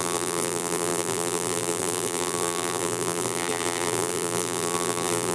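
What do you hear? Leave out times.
Airbrush spraying paint at about 25 PSI: a steady hiss of air over the even hum of the small air compressor running.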